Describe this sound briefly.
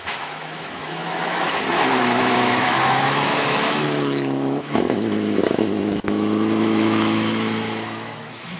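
Rally cars driven flat out on gravel special stages, one pass after another, the first a Volvo 240. Each engine revs up and drops through gear changes, with gravel and tyre noise loud at times.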